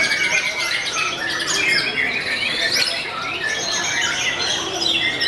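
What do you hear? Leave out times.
White-rumped shamas (murai batu) singing, several at once: a dense, unbroken tangle of rapid, varied whistled phrases and trills.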